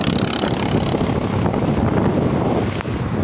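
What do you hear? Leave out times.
Narrow wooden motorboat's engine running steadily at speed, under heavy wind buffeting the microphone and water rushing past the hull.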